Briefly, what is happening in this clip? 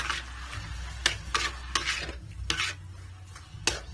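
Minced garlic frying in a hot steel wok.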